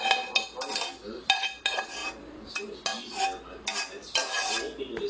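Metal cookware clattering: a metal ladle scraping and clinking in a stainless steel pan while a steel pot lid is handled. It makes a quick, irregular run of sharp clinks that ring briefly.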